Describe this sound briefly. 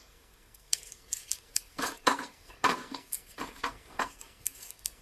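A knife cutting through small, hard wild tubers held in the hand, with irregular clicks and knocks as blade and cut pieces hit a steel plate.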